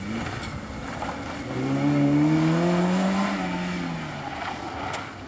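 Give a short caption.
Small Suzuki Swift hatchback's engine being driven hard through a tight slalom, revving up and dropping back over and over between turns.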